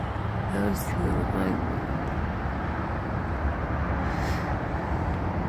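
Steady low rumble of a vehicle running, heard outdoors, with a faint voice speaking briefly about half a second in.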